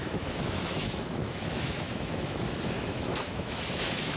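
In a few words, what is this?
wind and waves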